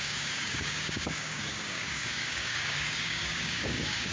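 Car heard from inside the cabin while driving: steady engine and tyre noise, with a couple of light knocks about a second in.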